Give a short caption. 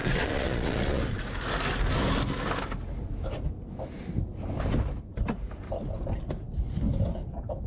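A knife cutting and scraping through a lingcod as it is filleted and skinned on a cooler lid.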